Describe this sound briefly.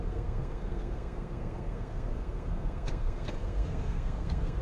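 Freightliner Cascadia semi truck driving, heard from inside the cab: a steady low engine rumble with road noise.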